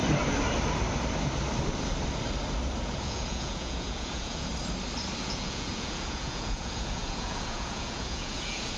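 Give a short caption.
MTR Light Rail Phase 5 light rail vehicle, built by CRRC, moving along the track with the running noise and low rumble of its wheels on the rails.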